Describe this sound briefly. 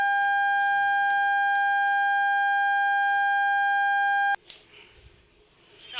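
An elevator's alarm buzzer held down from inside a stuck car.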